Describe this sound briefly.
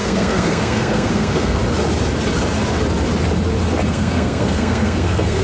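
Freight train flatcars loaded with military vehicles rolling past: a steady rumble and clatter of steel wheels on the rails.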